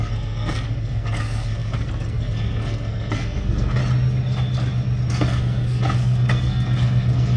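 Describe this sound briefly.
Norfolk and Western 611, a Class J 4-8-4 steam locomotive, running with a steady low rumble and scattered clanks and clicks.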